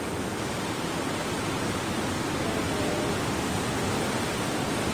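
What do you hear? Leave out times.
Sea surf washing in over a rocky shoreline, a steady rushing noise with no distinct breaks.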